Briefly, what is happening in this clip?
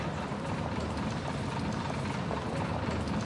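Steady low engine and road rumble inside a moving coach bus.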